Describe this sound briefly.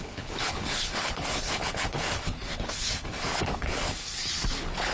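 Handling noise of a car's leather rear seat cushion being pulled up and worked out by hand: leather rubbing and scraping, with many scattered knocks and clicks from the seat and its retaining tabs.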